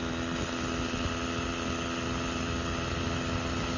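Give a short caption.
Small motorcycle engine running steadily with a constant droning hum.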